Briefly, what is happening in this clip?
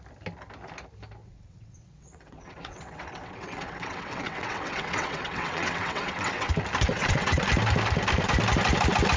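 A 20 hp diesel engine is worked on and spun up, with a rising whirring noise.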